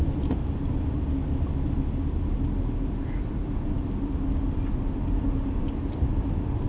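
Car running, heard from inside the cabin: a steady low rumble with a faint even hum.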